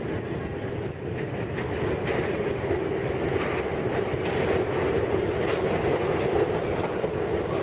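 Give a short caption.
New York City subway R142A train pulling into the station along a curved track, with a steady rumble of wheels on the rails.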